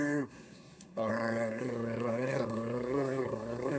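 A person's voice imitating a snowmobile engine, a buzzing drone. It stops for a breath about half a second in, then resumes with a wavering rise and fall in pitch, about twice a second, like an engine revving.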